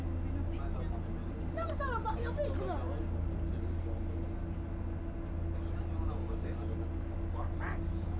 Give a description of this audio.
On the Vaporetto to Burano, a child is angry about his game console, Zoom H6